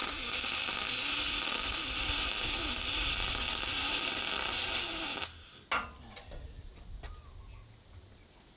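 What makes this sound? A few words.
welding arc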